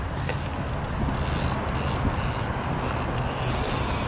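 Fishing reel's drag running steadily as a hooked common carp strips line off the spool on a run.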